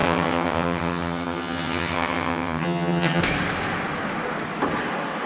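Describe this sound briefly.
Ice hockey play.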